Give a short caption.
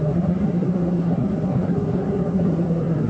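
Bus engine idling steadily, heard from inside the passenger cabin while the bus stands in traffic.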